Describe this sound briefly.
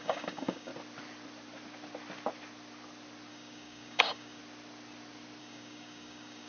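Two cats scuffling and chasing on carpet.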